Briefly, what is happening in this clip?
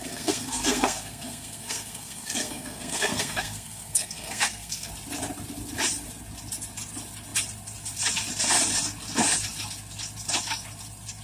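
Zanon TMR heavy reversible flail mulcher on a small tractor shredding brush and wood: a steady drone from the tractor engine and spinning rotor, with frequent irregular cracks and clatters as branches are smashed and debris is thrown.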